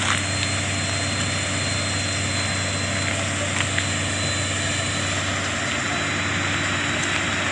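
Steady low engine drone from fire engines running at a building fire, under a constant noisy rush, with a few sharp cracks scattered through it.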